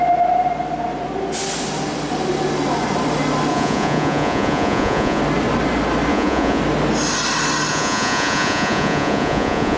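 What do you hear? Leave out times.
Nagoya Municipal Subway 2000 series train standing at the platform with its equipment running.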